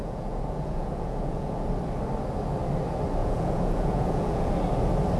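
A low rumbling noise with no distinct tones, slowly growing louder.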